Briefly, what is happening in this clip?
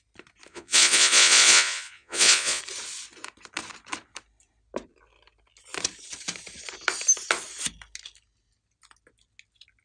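Hands working slime-filled rubber balloons and slime: bursts of crackling, rubbing handling noise.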